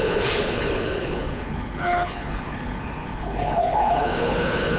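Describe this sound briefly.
Melbourne X'trapolis 100 electric train at the platform.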